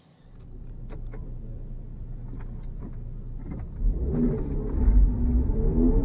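Audi S3 8L's turbocharged 1.8-litre four-cylinder heard from inside the cabin, idling with a steady low rumble, then about four seconds in revving up and rising in pitch as the car pulls away under acceleration.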